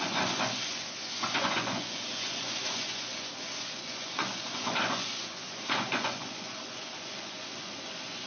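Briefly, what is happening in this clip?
Steady sizzling hiss of food frying in hot oil.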